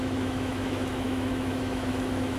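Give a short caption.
Steady mechanical whine with a held pitch, typical of a small drone's propellers.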